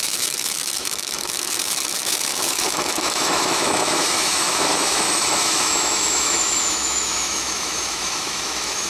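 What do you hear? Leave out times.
Black Cat Bellagio ground-fountain firework burning.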